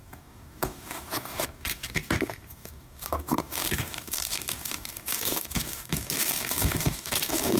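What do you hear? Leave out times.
Clear plastic shrink-wrap being torn and crumpled off a cardboard box.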